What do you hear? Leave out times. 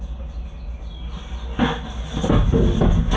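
A plastic five-gallon bucket knocking against the walls of a plastic container as it is brought inside.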